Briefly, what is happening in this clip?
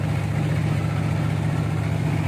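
Band sawmill running steadily, a continuous low mechanical drone from its drive and blade.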